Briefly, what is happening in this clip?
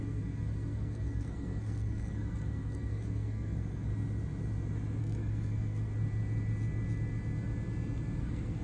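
Cabin noise of a McDonnell Douglas MD-88 taxiing onto the runway: a steady low rumble from its tail-mounted Pratt & Whitney JT8D engines at taxi power and the rolling wheels, with a faint steady whine above it.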